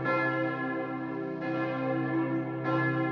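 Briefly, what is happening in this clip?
Several church bells ringing together in a full peal.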